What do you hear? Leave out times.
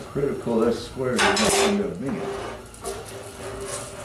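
Steel rods and tools clanking on a steel welding table.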